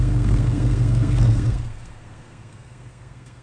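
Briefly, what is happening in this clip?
2003 Mustang Cobra's supercharged 4.6-litre DOHC V8, breathing through MAC long-tube headers, a 3-inch H-pipe and mufflers. It drops back from a rev and idles steadily.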